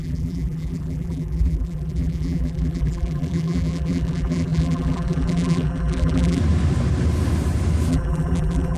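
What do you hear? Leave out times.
Santa Fe freight diesel locomotives approaching and passing close by.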